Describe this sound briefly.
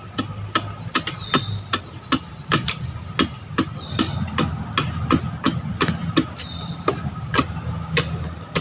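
A knife chopping and shaving a piece of wood into a toy machete blade.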